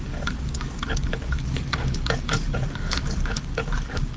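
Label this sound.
knitting needles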